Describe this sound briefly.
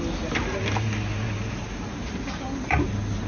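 Metal skimmer and tongs clinking and scraping against an aluminium kadai as jalebis are turned and lifted from the frying oil.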